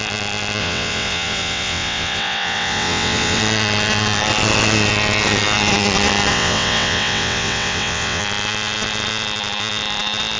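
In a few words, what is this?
model engine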